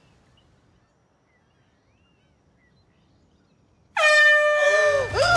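About three and a half seconds in, an air horn blasts suddenly and loudly for about half a second, a wake-up prank on a sleeper. Right after it, a woman yells in startled cries that rise and fall in pitch.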